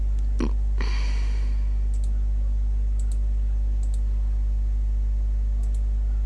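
Computer mouse clicks: a sharp click about half a second in and another just after, then several fainter clicks, some in quick pairs, over a steady low hum.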